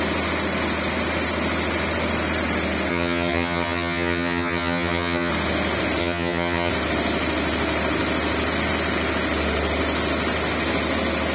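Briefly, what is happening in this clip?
Komatsu hydraulic excavator's diesel engine running with a steady low drone as it digs sand and loads a dump truck.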